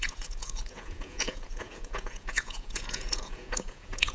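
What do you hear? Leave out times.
Eating sounds of spicy instant noodles and enoki mushrooms: wet chewing with many quick irregular clicks and smacks, busier in a few stretches.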